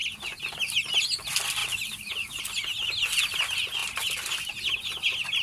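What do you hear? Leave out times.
A flock of half-grown Lohmann Brown and black chicks peeping without pause, many high calls overlapping, with scattered light clicks.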